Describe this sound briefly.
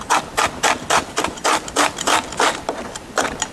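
Chef's knife chopping a quarter of white onion on a plastic cutting board.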